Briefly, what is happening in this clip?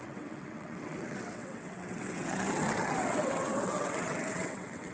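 Several go-kart engines running as the karts lap the track.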